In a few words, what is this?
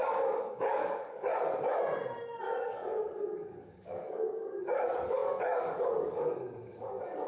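dog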